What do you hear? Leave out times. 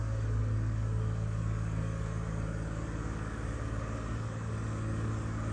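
125B hydraulic excavator's diesel engine running steadily under digging load, its hum rising and falling a little. Several clanks and knocks from the bucket and boom working in sandy gravel break through it.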